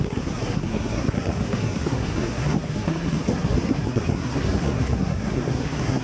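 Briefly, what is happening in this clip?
Steady rushing wind buffeting the microphone, with the road noise of a vehicle driving at highway speed underneath.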